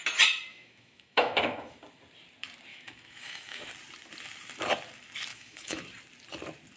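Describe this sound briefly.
Steel spoon stirring and scraping a dry banana-flower stir-fry around a metal kadai. About seven irregular clinks and knocks come as the spoon hits the pan's side and rim.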